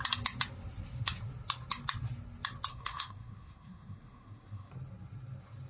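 A quick, irregular run of about a dozen sharp clicks over about three seconds, over a low steady hum.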